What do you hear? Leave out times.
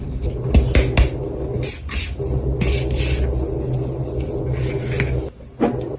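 Flour poured from a bowl into a plastic food processor bowl: a soft hiss of sliding flour.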